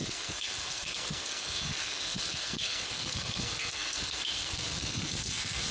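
Raw banana slices deep-frying in hot oil in a kadai: a steady sizzle with many small crackles.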